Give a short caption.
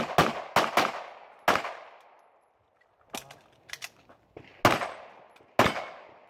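Rapid fire from a 9mm STI DVC Open pistol.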